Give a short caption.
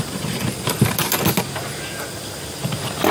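Hard camping boxes being handled: a cooler lifted off a storage box, the box's lid and latches clicking open, and items knocking and clattering as they are taken out.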